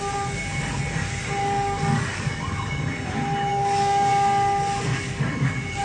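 Routerstar RS1325 CNC router carving with a V-bit: the spindle runs and the cutter chatters through the material, while a whine starts and stops in short stretches as the head moves.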